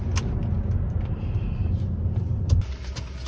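Car cabin rumble from the car's motion, with a few small clicks about half a second in and a sharp knock near two and a half seconds in, after which the rumble drops lower and quieter.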